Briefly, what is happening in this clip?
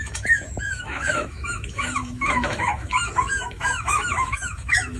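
A litter of very young French Bulldog puppies whimpering and squealing, with many short high calls overlapping one another.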